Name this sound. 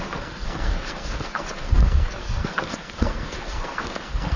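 footsteps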